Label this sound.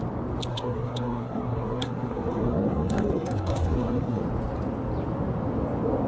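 bird pecking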